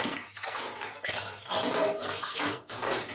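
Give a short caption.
Steel dishes and utensils clinking and clattering in a stainless steel sink as they are washed under a running tap, with repeated sharp clinks over the hiss of the water.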